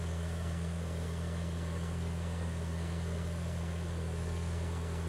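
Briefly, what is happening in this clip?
Massey Ferguson 8470 tractor's six-cylinder diesel engine running steadily under heavy load, pulling an eight-furrow plough, heard close to the exhaust stack.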